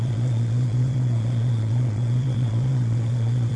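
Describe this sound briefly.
A steady, unchanging low hum with a fainter higher-pitched whine wavering above it, like a motor or electrical equipment running nearby.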